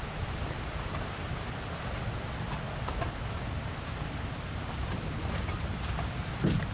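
Steady low rumble of wind buffeting the microphone while a canoe is carried overhead on a portage trail. Scattered soft knocks come from walking and from the carried canoe, with one louder thump near the end.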